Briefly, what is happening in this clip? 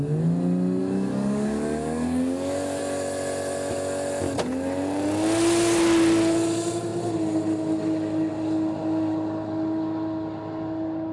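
Turbocharged Nissan RB30 single-cam inline-six in a drag car, revving and climbing in pitch in steps.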